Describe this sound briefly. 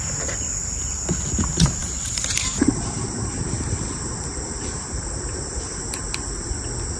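Steady high-pitched insect chorus.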